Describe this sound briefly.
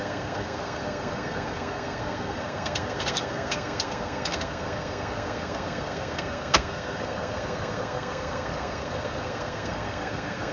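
Steady cockpit noise of a Boeing 737 Classic full flight simulator in the climb, an even rush with a few steady hum tones.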